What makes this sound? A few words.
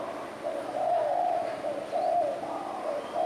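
dove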